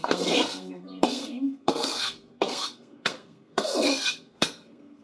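Metal spoon scraping and knocking against a metal plate and an aluminium pot, about ten sharp, ringing strokes at an irregular pace, as food is scraped off the plate into the pot.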